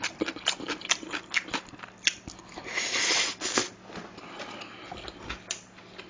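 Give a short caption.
Close-miked chewing of a mouthful of fried rice: wet mouth clicks and smacks throughout.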